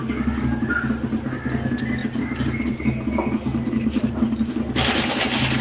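Light clicks and rustles of ingredients being added to a steel mixing bowl, with a louder rustling hiss about four and a half seconds in, over a steady low hum.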